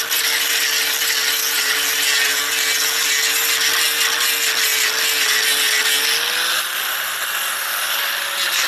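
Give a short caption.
Hyper Tough angle grinder with a 36-grit flat sanding disc on a backing pad, running steadily while it sands bark off a bone-dry arbutus stick: a motor whine over a scratchy grinding noise. The whine dips in pitch when the disc is pressed into the wood and rises again when it eases off.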